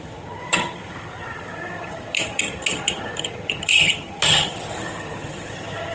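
Small spring-action thread snips clicking shut as they cut yarn: one click about a second in, then a quick run of sharp clicks and snips a couple of seconds later, ending with a louder knock.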